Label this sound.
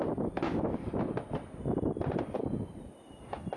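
fireworks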